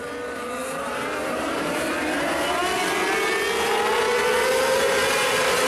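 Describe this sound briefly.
A pack of 600cc micro sprint cars racing on a dirt oval, their motorcycle engines running hard with several notes overlapping and rising and falling.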